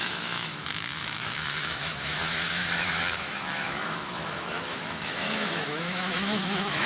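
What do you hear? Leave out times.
MX2-class motocross bikes racing, their engines revving up and down in quick, wavering changes of pitch as several bikes run the track at once. The sound dips briefly a few times as bikes move away.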